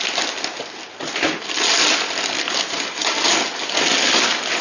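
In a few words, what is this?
paper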